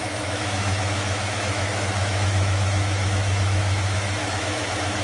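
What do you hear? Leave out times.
Manual stone edge-profiling machine running, its spinning tool grinding the edge of a curved stone piece held against it by hand. The grinding noise is steady, over a low motor hum that swells and eases several times.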